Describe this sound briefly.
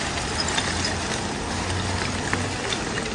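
Lumps of charcoal sliding and clattering out of plastic bags onto a metal grill firebox, with the bags rustling, over a steady low rumble.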